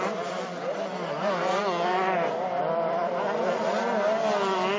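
Several 125cc two-stroke motocross bikes racing together, their engines revving hard with overlapping pitches that rise and fall as the riders work the throttle.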